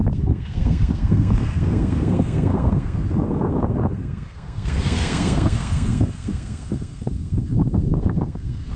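Wind buffeting the microphone with a steady low rumble, over small sea waves washing up a sandy shore; a wave breaks and hisses about halfway through.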